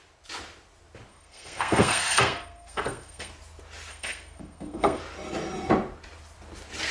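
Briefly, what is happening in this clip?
Wooden board scraping and knocking against the workbench as it is pushed and shifted in its tight slot between the bench tops, in several separate bursts of wood rubbing on wood.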